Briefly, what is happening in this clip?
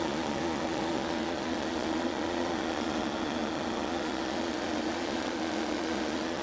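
Yanmar 3TNV84-T three-cylinder turbo diesel engine running steadily, heard close up in the engine bay.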